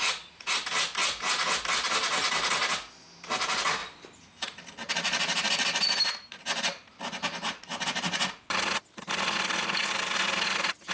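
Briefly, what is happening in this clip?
Hand file rasping across the steel teeth of an old Japanese maebiki saw in repeated strokes with short pauses between them, sharpening the teeth.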